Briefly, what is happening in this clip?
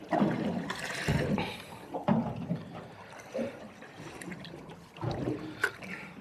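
Small boat drifting at sea, with water slapping and sloshing against the hull in irregular splashes and knocks.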